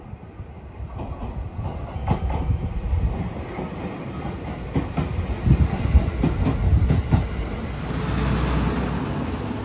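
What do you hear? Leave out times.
A train passing, its wheels clacking over the rail joints as it draws near.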